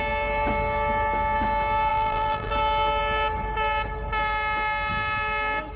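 Locomotive air horn sounding a series of blasts, some short and one of about two and a half seconds, over the low rumble of a passing train.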